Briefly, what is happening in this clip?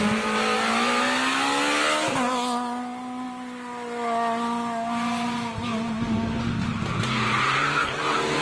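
Rally car engines at full throttle, revving hard and repeatedly climbing and dropping in pitch through gear changes and braking for corners.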